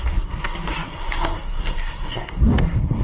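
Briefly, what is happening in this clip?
Footsteps on a hard tunnel floor with the knocking and rattle of kit carried on the body. There are irregular sharp knocks and a couple of heavier thumps.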